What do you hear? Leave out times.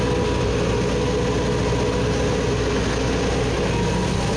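Massey Ferguson 4WD tractor's diesel engine running steadily under load, driving a rear rotavator that churns a flooded rice paddy into mud: puddling the field before rice planting.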